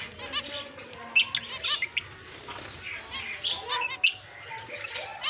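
Zebra finches calling, many short repeated calls overlapping, with two louder sharp calls, one about a second in and one about four seconds in.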